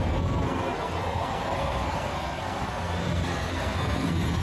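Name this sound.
wind and traffic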